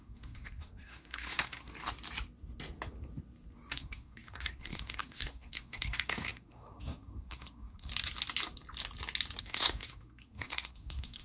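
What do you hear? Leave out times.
Plastic trading-card booster-pack wrapper being torn open and crinkled by hand, in irregular bursts of crackling.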